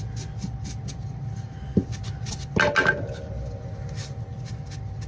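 A baby wipe loaded with wax rubbing along the edge of a painted wooden board in quick, short strokes, about three or four a second. A little past two and a half seconds in there is a sharp clatter of two or three knocks with a brief ring as the board is handled against the table.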